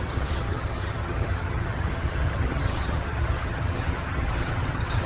gardens sonority, birds, traffic noise